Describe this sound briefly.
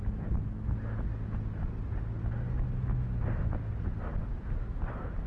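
Wind buffeting and handling noise on a camera microphone carried by a running person.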